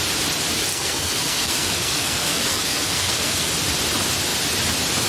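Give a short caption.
Steady, even hiss of rain as a sleep soundscape, with no separate drops or other sounds standing out.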